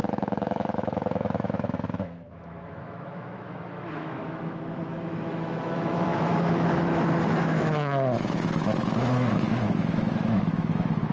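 Toyota GR Yaris AP4 rally car's turbocharged three-cylinder engine at full throttle, passing twice on a gravel stage with stones and grit spraying from the tyres. The first pass cuts off abruptly about two and a half seconds in; then the car is heard approaching, growing louder to a peak about two-thirds of the way through, where the engine's pitch drops as it goes by.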